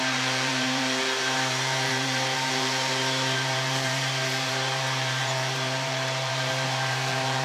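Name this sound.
engine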